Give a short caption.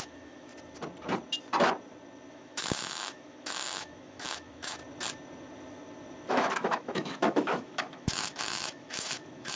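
MIG welder laying short tack and stitch welds on sheet steel.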